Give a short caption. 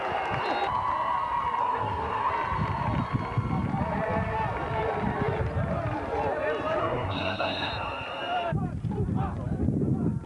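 Football crowd shouting and cheering, many voices overlapping at a steady level throughout.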